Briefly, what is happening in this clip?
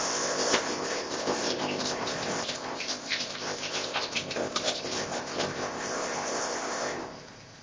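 Tap water running into a stainless-steel kitchen sink as a steady rush.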